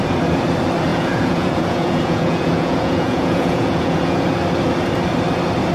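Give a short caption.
Steady drone of the ferry Salish Orca's engines and propulsion as it pulls away from the berth.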